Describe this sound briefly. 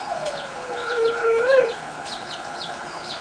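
Small birds chirping in short, high notes over and over.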